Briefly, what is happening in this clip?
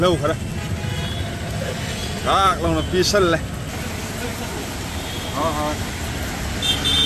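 A steady low engine rumble, like road traffic or an idling vehicle, under voices talking in short bursts.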